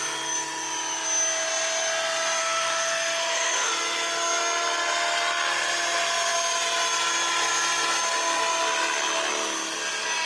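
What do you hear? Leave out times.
Radio-controlled model helicopter in flight.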